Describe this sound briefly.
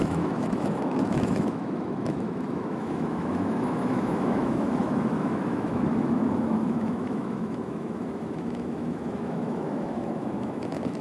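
Road and traffic noise heard from a bicycle riding through city streets.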